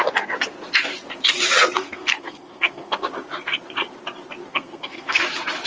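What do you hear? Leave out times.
Close-miked eating sounds.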